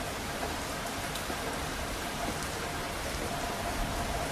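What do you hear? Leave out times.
Steady rain falling.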